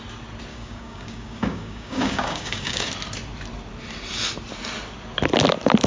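Rustling and handling of household objects, with a cluster of sharp knocks and clatters near the end, the loudest part.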